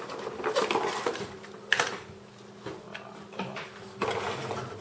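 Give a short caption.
Handling noise from cables and a phone being picked up and put down on a desk: irregular small clicks, knocks and rustles, some in quick clusters. A steady low hum runs underneath.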